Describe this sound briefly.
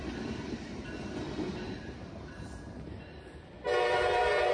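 Nathan K5LA air horn on EMD SD60E diesel locomotives sounding a short blast.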